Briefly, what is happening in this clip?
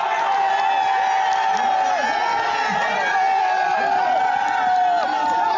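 A crowd of spectators and players cheering and shouting over a goal in a football match.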